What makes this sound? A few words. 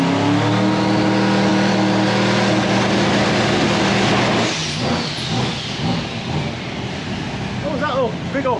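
SUV engine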